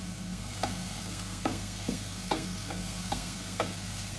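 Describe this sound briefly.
A string of light clinks of a utensil against cookware, as in stirring a pot, over the steady hum of the kitchen range hood.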